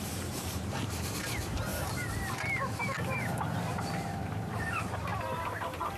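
Chickens clucking in a run of short calls that comes thicker near the end.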